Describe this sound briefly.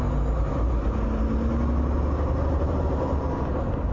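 Semi truck's diesel engine running steadily with road noise, heard from inside the cab while driving: a strong low drone that holds even throughout.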